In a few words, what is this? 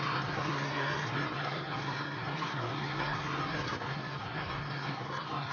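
engine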